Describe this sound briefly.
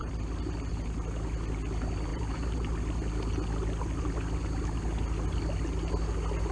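Watersnake T24 electric trolling motor running steadily on a kayak, a low hum with water rushing and trickling along the hull.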